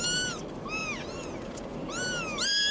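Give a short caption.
Several young kittens mewing over and over: short, high cries that rise and fall in pitch, at different pitches and sometimes overlapping.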